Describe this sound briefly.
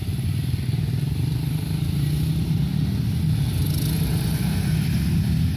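A motorcycle engine idling nearby, a steady low pulsing rumble.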